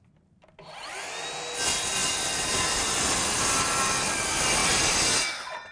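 Makita X2 36-volt cordless brushless rear-handle circular saw spinning up with a rising whine about a second in, then cutting through stacked 2x4 lumber for about three and a half seconds. When the trigger is released, the electric brake stops the blade quickly.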